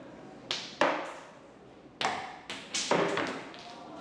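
A quick run of about five sharp swishing noises, each starting suddenly and fading within about half a second.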